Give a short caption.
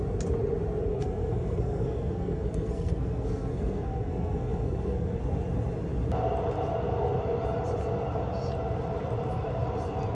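Subway train running, heard from inside the car.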